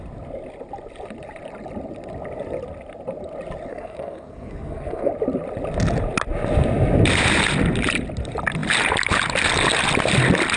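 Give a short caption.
Water gurgling and sloshing around a submerged camera.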